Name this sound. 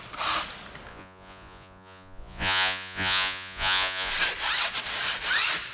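tyre scrubbing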